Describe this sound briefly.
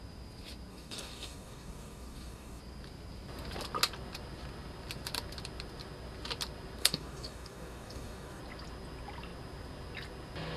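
Eggplant slices being pressed into breadcrumbs, with soft rustling and a few sharp clicks.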